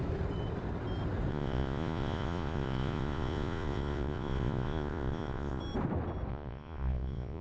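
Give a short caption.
Wind buffeting the microphone of a paraglider in flight, with a paragliding variometer beeping in short repeated tones that step up and down in pitch and pause now and then. The beeping signals that the glider is climbing in lift.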